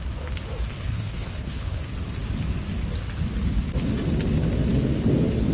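Thunder rumbling low, swelling about three and a half seconds in.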